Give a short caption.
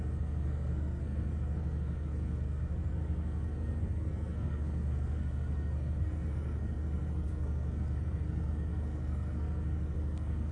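Scania V8 truck engine on an open straight pipe running at low revs with a deep, steady drone, mixed with the diesel of a working wheel loader.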